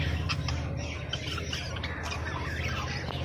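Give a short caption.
A flock of budgerigars chirping and chattering, many short calls overlapping, over a low steady hum.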